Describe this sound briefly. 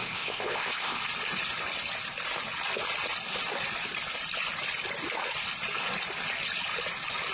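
Shallow, muddy water trickling and splashing.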